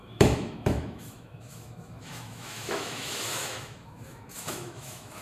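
Two sharp knocks about half a second apart as an engineered wood floor plank is knocked into place, followed by a longer rustling scrape and one softer knock.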